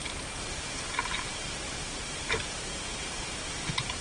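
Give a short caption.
Underwater ambience: a steady faint hiss with a handful of scattered sharp clicks.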